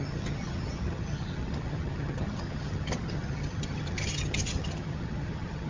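Light clicks and a brief crinkly rustle, about four seconds in, as window-tint film and a hand tool are worked around the rear-view mirror on the windshield. Under it runs a steady low rumble.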